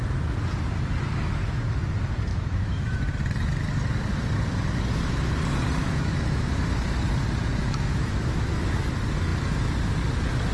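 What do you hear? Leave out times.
Riding a motor scooter through dense city traffic: a steady rumble of scooter engines and passing cars.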